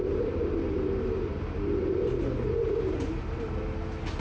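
Domestic pigeons cooing, a continuous low warbling from several birds, with a few short taps in the second half.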